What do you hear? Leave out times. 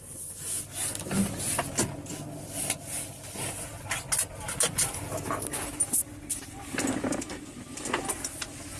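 Inside a Ford truck cab, the engine runs quietly under scattered clicks and knocks.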